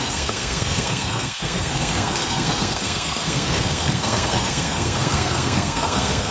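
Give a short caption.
Angle grinder with its disc grinding down tack welds on a mitred joint of thin-wall 14-gauge steel tube, smoothing the tacks before the weld bead is run. It spins up.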